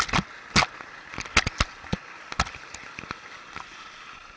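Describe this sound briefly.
Water rushing and splashing over a small rocky waterfall, heard through a camera held right in the flow.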